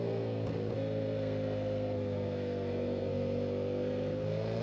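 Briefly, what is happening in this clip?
2006 KTM 990 Super Duke's V-twin engine running hard, its pitch rising and falling with the throttle and breaking sharply several times at gear changes.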